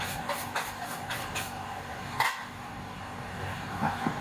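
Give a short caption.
Blacksmith's hammer striking hot steel on an anvil.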